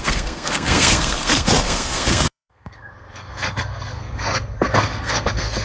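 Crunching and rustling of snow and gear being handled, cut off abruptly; after a short gap, a steady low hum with scattered light clicks and taps.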